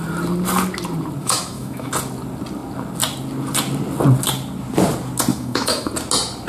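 Close-up eating sounds: chewing with a string of short, sharp wet lip smacks, about a dozen spread over the last six seconds, after a soft low hummed "mmm" in the first second.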